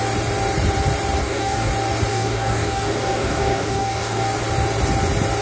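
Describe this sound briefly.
Steady whirring hum of the cooling fans on stacked rack-mounted radio equipment units, with a faint steady tone above it.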